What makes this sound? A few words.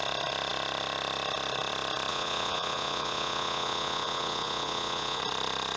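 air compressor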